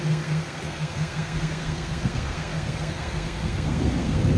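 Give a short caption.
A steady low mechanical hum over a noisy outdoor background.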